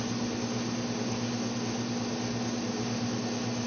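A steady low hum under an even hiss, unchanging throughout: the background drone of a running machine.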